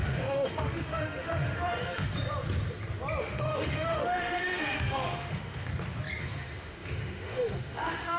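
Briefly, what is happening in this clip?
Basketball game on a hardwood gym floor: the ball bouncing in repeated knocks and sneakers squeaking in short bursts, with players and spectators calling out and chattering, all echoing in the large gym.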